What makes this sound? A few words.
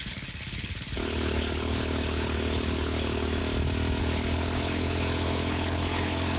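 brush cutter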